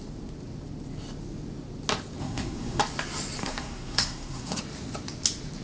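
Pen and paper handling while a loan document is signed: a few faint clicks and knocks, with a short scratching stretch about two and a half seconds in.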